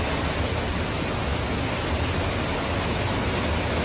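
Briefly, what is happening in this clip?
Heavy storm rain and wind making a steady, even rush of noise.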